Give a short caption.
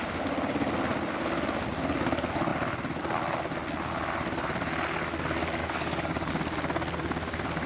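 UH-60 Black Hawk helicopter's rotors and twin turboshaft engines running, fairly quiet and steady, as it flies in and sets down.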